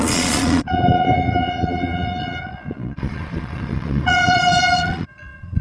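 XR-class diesel freight locomotive sounding its horn on one steady note: a long blast of about two seconds, then after a short gap a second blast of about a second, over the rumble of the moving train. The sound drops away abruptly near the end.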